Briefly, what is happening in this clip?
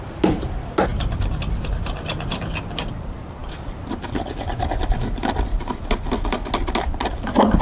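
Kitchen utensils knocking against pots and a wooden surface while food is prepared.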